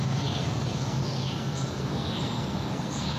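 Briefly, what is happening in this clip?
Outdoor ambience.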